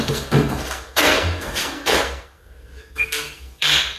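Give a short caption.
Hand caulking gun being handled and pumped to lay construction adhesive on a panel.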